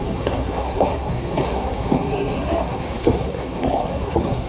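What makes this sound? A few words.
footsteps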